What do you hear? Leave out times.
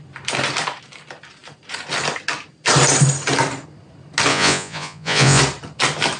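Brown paper bag rustling and crackling in about ten short, irregular bursts as a Bengal cat paws and digs into it, with brief quiet gaps between.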